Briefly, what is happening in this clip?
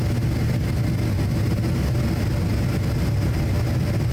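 Steady cabin roar of a Boeing 777-300ER on approach, heard from a window seat: the GE90 turbofans and airflow make an even, low-weighted rumble.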